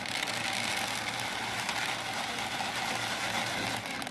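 Dried split lentils pouring from a paper bag onto a plastic tray: a steady patter of many small grains landing, with many fine ticks.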